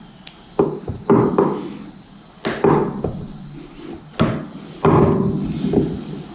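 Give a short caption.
Irregular knocks and clicks of metal engine parts, a forged piston and connecting rod, being handled and set down on a wooden workbench during piston-and-rod assembly.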